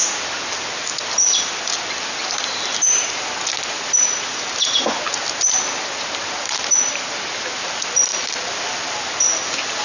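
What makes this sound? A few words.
shrimp peeling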